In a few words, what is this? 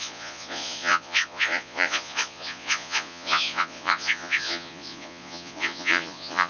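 duck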